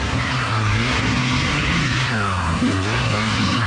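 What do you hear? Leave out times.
Off-road 4x4 engine revving up and down repeatedly under load, with a hiss of tyres spinning.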